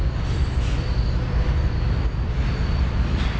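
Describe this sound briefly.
Steady low rumble of a river's flowing water, with a few sharp clicks.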